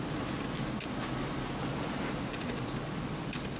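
A few faint, sharp clicks over a steady low hiss, the loudest about a second in and two more near 2.5 and 3.5 seconds.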